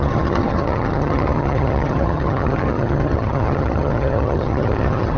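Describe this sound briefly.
Steady rumbling of suitcase wheels rolling over a hard tiled floor, with a few brief high clicks.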